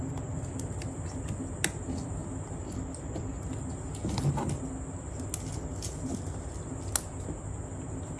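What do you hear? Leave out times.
Plastic toy train track sections handled and snapped together, giving scattered light clicks and taps.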